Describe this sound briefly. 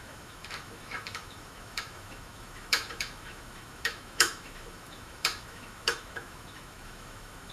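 Irregular clicks and clinks of small metal parts being handled by hand at a ceiling fan's motor hub, some sharper than others, in uneven clusters with short pauses.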